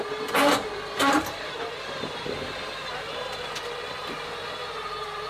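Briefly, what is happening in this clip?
Jeep Wrangler JK engine running steadily at crawling speed as the rig climbs over rocks, with a steady whine throughout.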